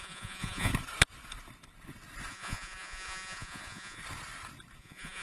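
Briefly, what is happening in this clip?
Skis scraping and chattering over rock-hard, frozen piste through a series of turns, the noise swelling with each turn. A few sharp knocks come as the skis hit frozen bumps and ridges.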